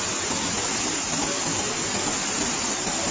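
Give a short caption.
Waterfall pouring down stepped rock cascades: a steady, unbroken rush of water with a strong high hiss.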